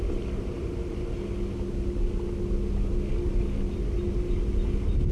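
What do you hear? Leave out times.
Low, steady drone of a distant motorboat engine passing on the water.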